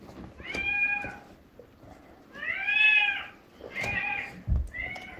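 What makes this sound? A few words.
cat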